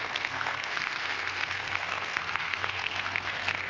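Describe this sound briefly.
A large audience applauding, many hands clapping in a steady, dense patter.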